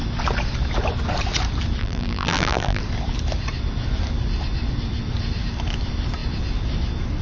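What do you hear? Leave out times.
Water splashing and sloshing in a plastic kiddie pool as a raccoon wades and moves about in it.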